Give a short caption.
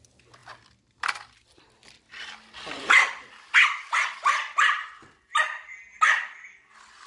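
Maltese dog barking repeatedly at a remote-control toy police car, short high barks in quick clusters with brief pauses between them.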